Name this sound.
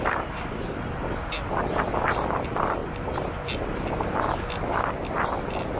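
footsteps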